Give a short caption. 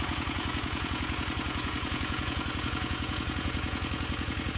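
Yanmar two-wheel hand tractor's single-cylinder diesel engine chugging steadily under load as it pulls a harrow through a flooded rice paddy.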